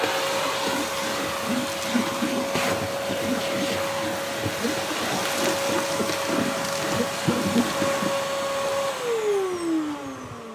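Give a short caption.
Bagless cylinder vacuum cleaner switched on.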